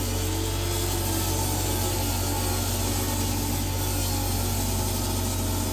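A stationary woodworking machine's electric motor running steadily with a low, even hum, without any cutting heard.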